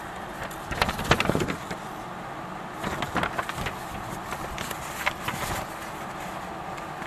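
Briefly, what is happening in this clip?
Sheet of paper being handled and folded: scattered short rustles, crackles and taps over a steady background hiss.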